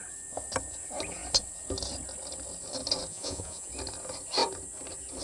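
Knocks, taps and scratchy rustling from a vervet monkey handling the camera right at the microphone, with the sharpest knocks about one and a half seconds in and again near the end, over a steady high hiss.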